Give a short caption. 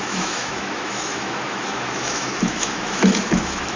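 Wet, squishy eating sounds of rice and fish curry being mixed by hand and chewed, over a steady hiss.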